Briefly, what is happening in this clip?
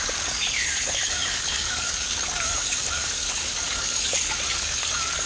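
Waterfall: a steady rush of water falling over rock, even and unchanging, with a thin steady high tone running underneath.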